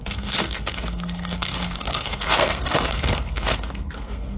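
Wrapper of a basketball trading card pack being torn open and crinkled by hand: a run of crackles, loudest about two and a half seconds in, thinning out near the end.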